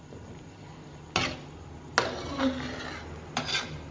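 A cooking utensil stirring in a metal pan of simmering chicken broth, clinking sharply against the pan about four times.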